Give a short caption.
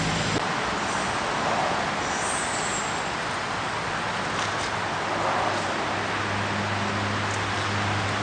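Road traffic noise.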